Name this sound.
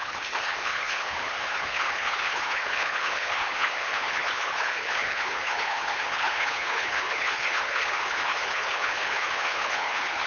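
audience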